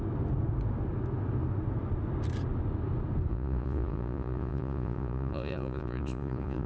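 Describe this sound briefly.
Steady road and engine rumble inside a moving car's cabin.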